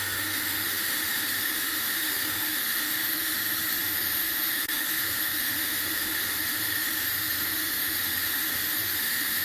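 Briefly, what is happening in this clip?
General Electric helicopter gas turbine driving a racing jet boat at speed, heard onboard: a loud, steady turbine whine.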